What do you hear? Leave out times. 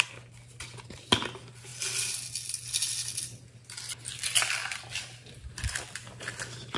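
Glitter and sequins shaken from plastic shaker bottles over slime in a glass dish.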